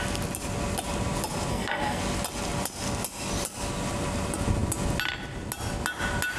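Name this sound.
hammer on anvil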